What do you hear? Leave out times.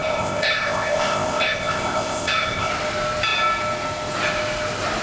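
Walt Disney World Railroad #3 "Roger Broggie", a 4-6-0 steam locomotive, arriving at a station.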